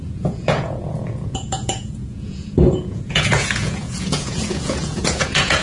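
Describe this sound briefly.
Wire whisk stirring and scraping through a thickening semolina-and-coconut batter in a mixing bowl, with clinks of glassware.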